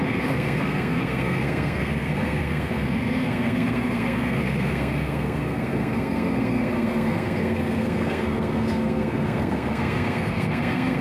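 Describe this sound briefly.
Scania DC09 9-litre five-cylinder diesel of a Scania N230UB bus running under way, its pitch rising and falling repeatedly as it pulls through the ZF Ecomat automatic gearbox.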